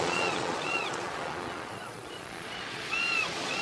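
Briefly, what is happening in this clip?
Ocean surf.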